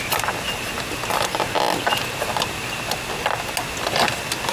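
Small plastic clicks and rustling from fingers working a fuse adapter into a slot in a car's under-dash fuse box, with a short scraping rustle about two seconds in.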